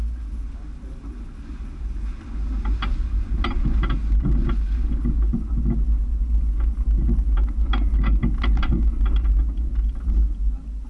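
Toyota FJ Cruiser's V6 engine running as the truck drives slowly over a rough dirt trail, picked up by a camera mounted on the vehicle. A low rumble throughout, with a run of knocks and rattles from the bumps between about two and a half and ten and a half seconds in.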